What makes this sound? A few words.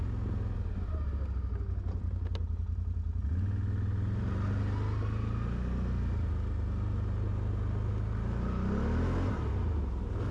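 ATV engine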